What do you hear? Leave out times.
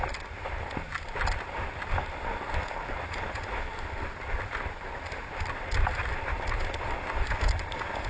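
Fat-tyre mountain bike being ridden over snowy singletrack: steady tyre noise on snow with frequent knocks and rattles from the bike over bumps.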